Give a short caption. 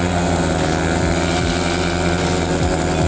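Stunt motorcycle engines held at high, steady revs during a burnout, the rear tyre spinning against the tarmac.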